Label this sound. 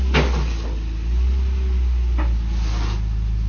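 car engine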